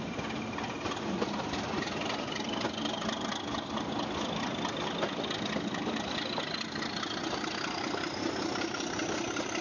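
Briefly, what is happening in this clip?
Class 37/9 diesel-electric locomotive's Ruston RK270T engine working hard under load.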